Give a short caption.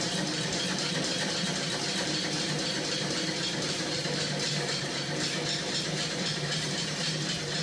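Homemade two-stroke magnet engine prototype, a heavy stacked flywheel and crankshaft driven by a small electric motor, running steadily: a steady hum with a fast, even rattle from the mechanism.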